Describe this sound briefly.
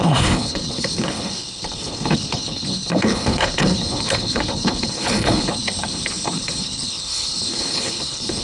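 Steady high-pitched chorus of insects, with irregular knocks, scuffs and rustles throughout.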